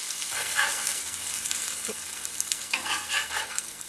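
Shredded cheese and a tortilla sizzling and crackling in a little oil on a hot griddle (comal). Near the end a spatula scrapes the griddle as the tortilla is lifted off.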